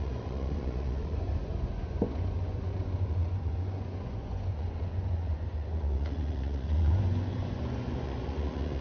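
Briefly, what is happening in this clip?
ATV engine running as the quad rides along a dirt trail, a steady low drone whose pitch shifts up and down with the throttle.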